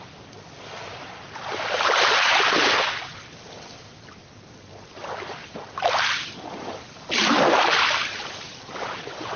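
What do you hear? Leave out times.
Small ocean waves breaking and washing up a sandy beach.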